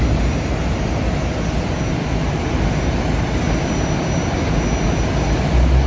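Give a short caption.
Street traffic and a stationary MAN double-decker bus's diesel engine running at the stop.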